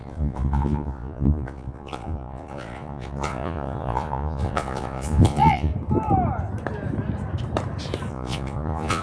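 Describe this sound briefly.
Pickleball play: an irregular series of sharp pops as paddles hit the hard plastic ball, with voices heard between the shots.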